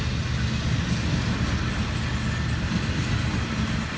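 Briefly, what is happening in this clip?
Double-stack intermodal freight train rolling past: a steady low rumble of the cars' wheels on the rails.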